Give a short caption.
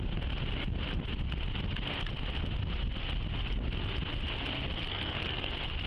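Storm-force hurricane wind buffeting the microphone with a loud, steady rushing, mixed with swimming pool water sloshing and splashing over the pool's edge.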